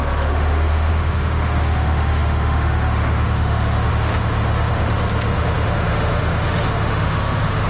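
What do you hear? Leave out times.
IHC 844-S tractor's four-cylinder diesel engine running steadily while cutting and loading fresh grass.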